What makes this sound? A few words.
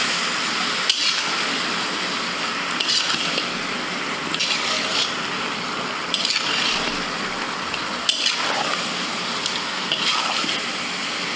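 frying food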